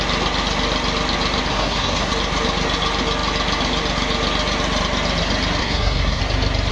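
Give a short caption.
Screw oil expeller running steadily as it presses oilseed and pushes out seed cake: a continuous mechanical drone with a steady pitch.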